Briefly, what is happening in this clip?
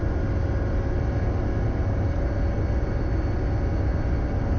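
HMMWV's 6.5-litre diesel and drivetrain droning steadily from inside the cab while driving with the 4L80E's torque converter switched to unlocked, which keeps engine speed a little higher, under a faint high whine. The engine pitch climbs slowly.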